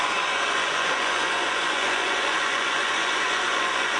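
Handheld gas torch burning with a steady, loud hiss, its flame heating a steel hammer head in a vise so it can be bent straight.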